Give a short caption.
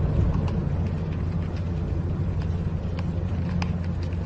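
Steady low rumbling hum with a few faint ticks over it.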